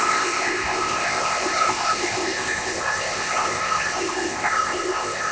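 A 3/8-inch cordless drill runs steadily, powering the drive wheels of an air-blown fiber blowing head that push fiber into the tube. It gives a steady, slightly wavering whine over a constant hiss.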